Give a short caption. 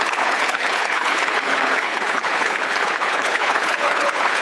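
Large audience clapping steadily, a dense, even applause.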